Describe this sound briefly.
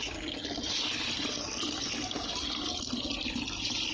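Water pouring in a steady stream and splashing into a plastic tub while potted plants are watered.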